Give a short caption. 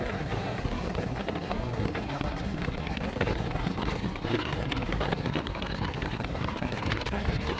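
Go-kart heard from the driver's seat while being driven: its motor's pitch rises and falls with the throttle lap after lap, over a steady rush of wind noise on the microphone.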